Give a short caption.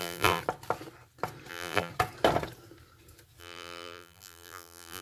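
Crackers and paper sachets being set down and shuffled about on a stainless steel compartment tray: a string of light clicks, knocks and paper rustles.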